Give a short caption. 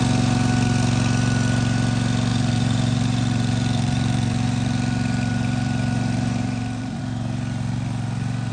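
Small engine of a Steel Green stand-on spreader-sprayer running steadily.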